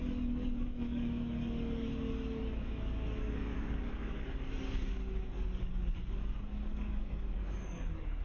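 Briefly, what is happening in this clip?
Bus engine and drivetrain heard from inside the passenger saloon while the bus is driving, over a heavy low rumble.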